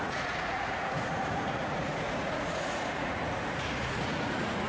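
Steady ice-rink din during a hockey game: an even wash of noise with a faint steady hum running through it and no clear single event.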